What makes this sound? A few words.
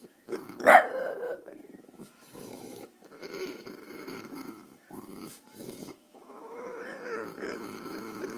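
dog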